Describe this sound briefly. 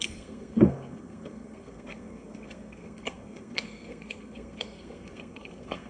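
Close-up mouth sounds of someone chewing lettuce salad.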